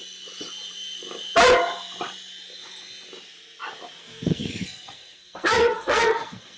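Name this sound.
dog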